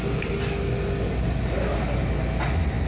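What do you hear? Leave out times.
Commercial kitchen sound: a steady low hum of ventilation with a faint steady tone.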